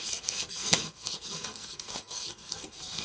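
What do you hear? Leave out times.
Rigid foam block with a rough surface rubbing back and forth along N-scale model railway rails, scraping off dirt. It is an irregular run of scraping strokes.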